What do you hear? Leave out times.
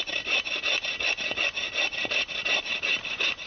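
Folding bow saw cutting through a dead standing tree trunk with rapid back-and-forth strokes.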